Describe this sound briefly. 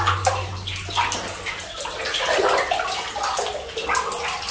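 Water sloshing and splashing as a person wades through chest-deep water in a flooded mine tunnel, with scattered drips landing on the surface.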